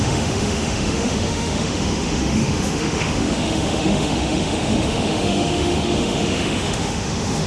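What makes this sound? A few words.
wind noise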